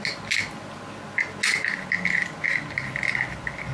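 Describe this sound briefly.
Small clicks and taps of a screwdriver and plastic parts as screws are driven into a clear plastic clockwork toy car chassis.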